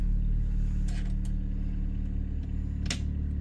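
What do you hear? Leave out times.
A Nanni marine diesel idling steadily, described as nice and quiet.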